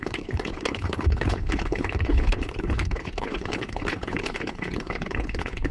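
Wedding guests applauding: many hands clapping in a dense, irregular patter.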